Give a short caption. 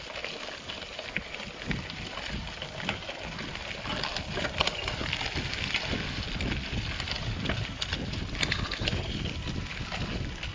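Mountain bike riding over a rough dirt trail, with irregular knocks and rattles from the bike jolting over the ground.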